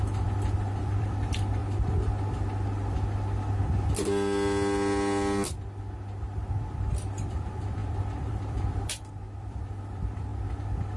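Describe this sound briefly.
Homemade spot welder's transformer humming steadily after switch-on.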